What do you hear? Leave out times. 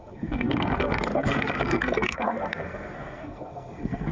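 Scuba diver breathing through a regulator underwater.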